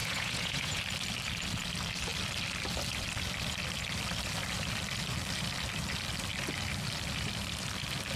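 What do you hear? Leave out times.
Meat-wrapped vegetable rolls frying in hot oil in a nonstick pan: a steady sizzle and crackle with a few sharper pops and clicks.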